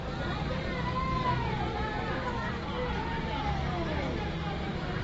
Zhongshan Rd., Dalin Township - vendors peddling
vendors peddling, Market selling sound, lunar New Year, traffic sound
Binaural recordings, Sony PCM D100+ Soundman OKM II
Chiayi County, Taiwan, 15 February 2018